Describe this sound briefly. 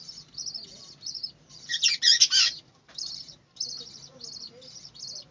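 A flock of budgerigars chattering and warbling: a dense, ceaseless run of high chirps and twitters that swells into busy spells and eases off again.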